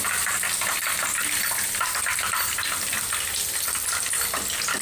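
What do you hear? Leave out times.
Chicken pakoda pieces deep-frying in hot oil in a kadai: steady sizzling and crackling of the oil as the fried pieces are lifted out.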